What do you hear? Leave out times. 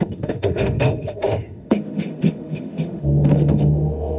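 Hand socket ratchet clicking in quick runs as the roller-bracket nut of a SuperSpring helper spring is tightened onto a van's rear leaf spring, with metal knocks from the bracket.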